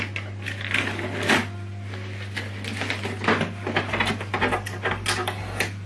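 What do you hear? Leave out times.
Unpacking handling noises on a plastic printer: blue packing tape peeled off the body, with scattered clicks and knocks of the lid and parts being handled.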